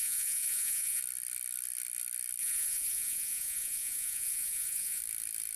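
Rear bicycle wheel spinning freely, its Shimano 11-speed freehub buzzing steadily as the pawls click too fast to tell apart, easing off slightly as the wheel coasts. The carbon hub runs on ceramic bearings and spins very freely and smoothly.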